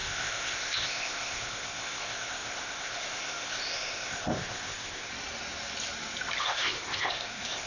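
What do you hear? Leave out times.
Bathroom faucet running steadily into a sink, with scattered splashes and clicks as hands move under the stream.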